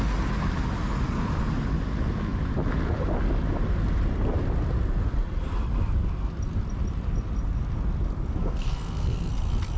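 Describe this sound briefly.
Wind noise on the microphone of a camera riding on a moving bicycle, with tyre and road noise and passing motor traffic.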